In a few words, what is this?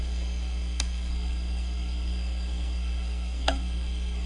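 mouse click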